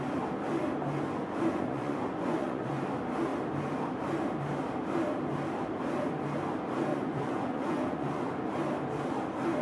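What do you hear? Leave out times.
Focus Alpha-Jet A2 UV printer running a print job on a mug in its rotary jig.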